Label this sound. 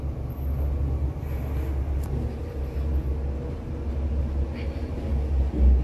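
elevator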